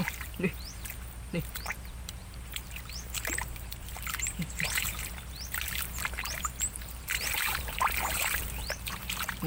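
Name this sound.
water splashing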